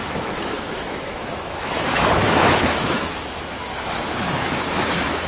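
Small Baltic Sea waves washing and lapping in shallow water, with one louder wash about one and a half to two and a half seconds in, and wind buffeting the microphone.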